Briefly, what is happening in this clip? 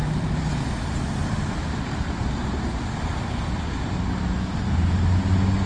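Road traffic.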